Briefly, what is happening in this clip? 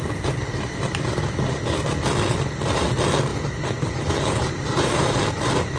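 Gas stove burner burning on a full ring of blue flame: a steady low rumble of burning gas with a faint hiss over it.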